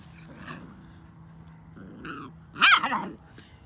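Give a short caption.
Puppies growling as they wrestle and play-bite.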